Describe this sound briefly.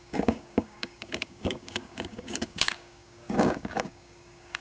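Toy cap-gun revolver being handled and loaded: irregular sharp plastic and metal clicks and clacks as the cylinder is worked and shell cartridges are pushed in.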